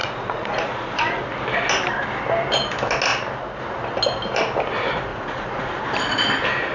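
Light scattered clicks, taps and rubbing from hands working an inner tube's metal valve stem into the valve hole of an electric scooter's hub-motor wheel. A few of the taps ring briefly and thinly, one of them about six seconds in.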